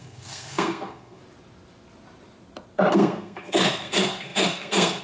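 DeWalt cordless drill/driver run in about six short trigger bursts against the wooden leg, starting about halfway through. There is a softer handling sound near the start.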